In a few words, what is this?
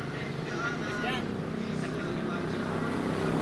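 motorcycle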